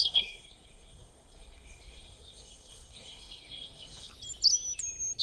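Small birds chirping. A few short calls come at the start, then a quiet spell, then a busier run of chirps and quick trills in the last two seconds.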